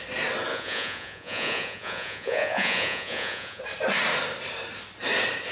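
A man breathing hard while swinging a kettlebell, with a sharp forceful exhalation on each swing, about one every second or so.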